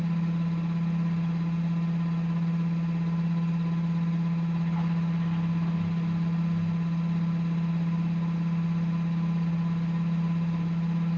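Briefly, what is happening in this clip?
Front-loading washing machine humming steadily.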